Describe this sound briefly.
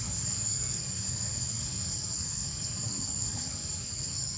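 Insects droning steadily in a high, continuous buzz, over a low rumble.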